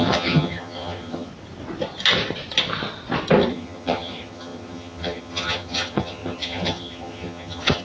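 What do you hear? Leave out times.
Irregular metallic clicks and clinks of bolts, washers and a hand wrench against a flail mower's sheet-steel deck while fastening hardware.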